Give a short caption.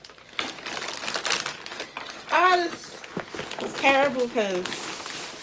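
Plastic poly mailer bag crinkling and rustling as it is torn open and handled.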